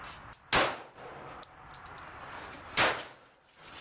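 Two shots from a Ruger LCP .380 micro pistol, about two seconds apart, each very loud and sharp, with a short ringing tail.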